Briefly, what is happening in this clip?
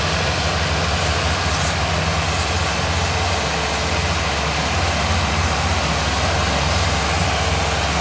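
Massey Ferguson 385 tractor diesel engines, two working in tandem, running hard under heavy load to haul a loaded sugarcane trolley.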